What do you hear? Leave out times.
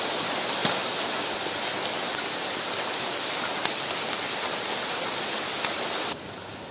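Steady rain falling on forest leaves.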